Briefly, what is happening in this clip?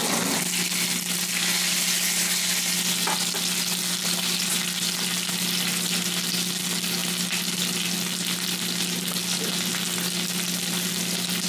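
Food frying in a pan, a steady sizzle over a low hum.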